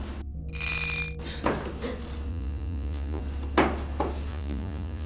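A bell rings briefly and loudly about a second in, followed by a few scattered knocks over a steady low hum.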